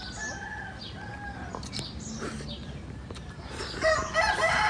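A rooster crowing: a fainter drawn-out crow near the start, then a louder crow about four seconds in.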